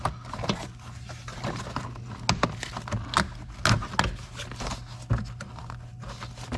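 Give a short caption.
Hard plastic door sill trim panel of a 2001 Honda Civic being lifted out and handled: a run of irregular clicks, knocks and scrapes of plastic against plastic and the car's body.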